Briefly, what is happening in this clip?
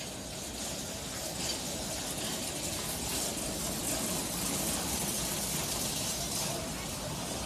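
Freight train of covered steel coil cars rolling past close by at low speed.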